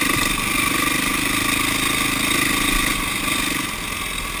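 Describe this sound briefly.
KTM dirt bike engine running under way on a rough dirt trail, with a few sharp knocks as the bike hits bumps.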